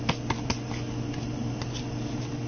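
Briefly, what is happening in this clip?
Small ticks and crinkles of a paper sheet of adhesive bandage stickers being handled.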